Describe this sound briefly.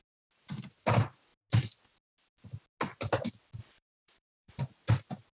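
Typing on a computer keyboard: irregular runs of short key clicks, some fifteen keystrokes in small clusters with pauses between.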